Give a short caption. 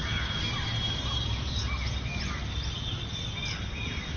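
Outdoor bird chorus: many short calls from several birds scattered throughout, over a steady low rumble and a faint steady high whine.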